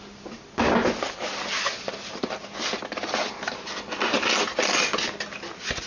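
Cardboard packaging of a CPU cooler being handled: a sharp knock about half a second in, then irregular scraping and rustling of the cardboard insert holding the fan, loudest near the middle.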